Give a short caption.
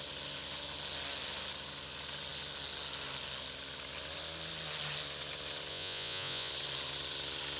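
Stihl petrol-engine lawn edger running hard while its blade cuts a circular edge through turf and soil.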